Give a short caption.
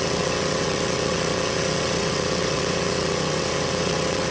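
Pressure washer's engine running steadily under the hiss of the spray.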